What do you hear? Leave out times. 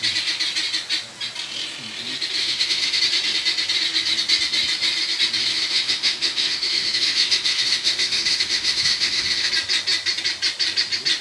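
Steady hiss of heavy rain.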